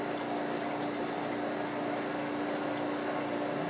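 Electric laboratory vacuum pump running steadily as it draws the air out of a glass bell jar, a steady hum with a clear low tone.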